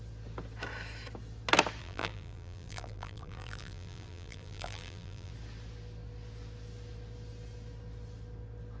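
Electric pottery wheel motor humming steadily while clay is thrown, with a few short wet splashes and knocks of water and hands on the clay, the loudest just under one and a half seconds in.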